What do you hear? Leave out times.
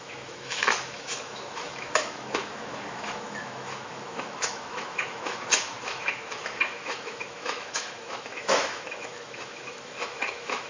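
A person biting into and chewing a sub sandwich, close by: irregular small crunching clicks and crackles from the bread and fillings.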